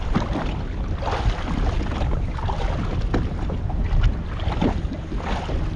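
Wind rumbling on the microphone over water lapping and slapping against the hull of a boat at anchor, with a few light knocks.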